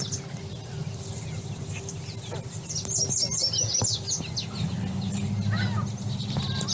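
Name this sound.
bird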